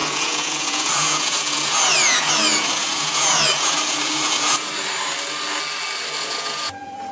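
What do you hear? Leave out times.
Electric drill driving a homemade wood lathe while a hand-held tool cuts into a spinning wooden wheel blank.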